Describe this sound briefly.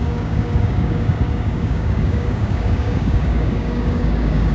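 Sumitomo SH210-6 hydraulic excavator's diesel engine running under working load while loading a dump truck.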